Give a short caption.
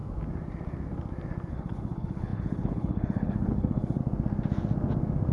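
Helicopter's rotor chop in the distance, a fast, even pulsing that grows steadily louder as it approaches.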